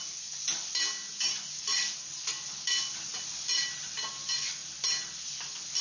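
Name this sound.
stirring spatula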